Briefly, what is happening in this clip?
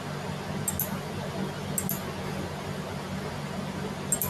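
Computer mouse button clicking.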